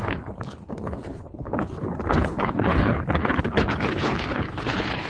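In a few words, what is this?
wind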